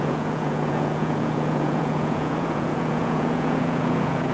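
A car driving at a steady speed, heard from inside: an even engine hum with steady road noise, and no change in pace.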